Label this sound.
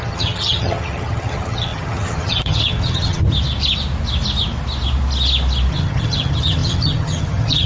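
birds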